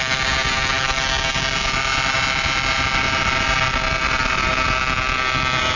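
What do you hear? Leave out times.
Yamaha RX-King 135cc two-stroke single-cylinder motorcycle engine running steadily at cruising speed through a packed aftermarket 'packing power' exhaust.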